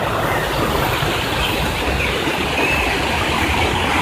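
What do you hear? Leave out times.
River water rushing past below a concrete irrigation aqueduct, a steady rush with a low rumble underneath. A few faint high chirps come through now and then.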